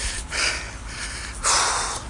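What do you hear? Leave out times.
A man breathing hard after jumping exercise.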